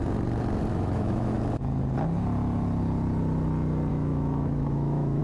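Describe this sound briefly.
Harley-Davidson Road Glide's V-twin engine running at highway cruising speed, heard from the rider's seat.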